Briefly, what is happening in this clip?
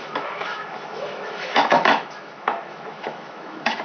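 Screwdriver and hands working on a chainsaw's engine housing, making small clicks and knocks of metal on plastic.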